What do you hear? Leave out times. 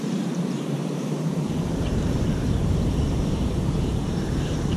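Wind buffeting the camera's microphone outdoors.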